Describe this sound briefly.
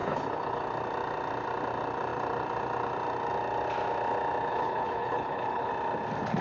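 Large commercial stand mixer running steadily.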